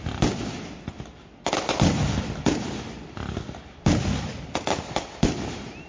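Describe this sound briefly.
Fireworks and firecrackers going off in a celebration.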